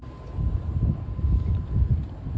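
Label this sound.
wind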